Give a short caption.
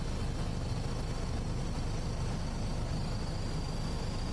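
Steady, loud aircraft engine noise heard from on board, unchanging throughout.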